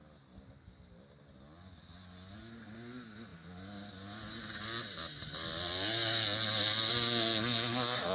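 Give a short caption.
1982 Maico 490's single-cylinder two-stroke engine being ridden, its pitch rising and falling with the throttle.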